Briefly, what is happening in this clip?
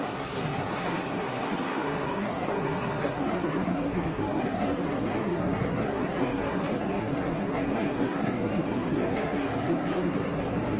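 Steady rumble of city street traffic, with passing cars and trucks blending into one continuous noise.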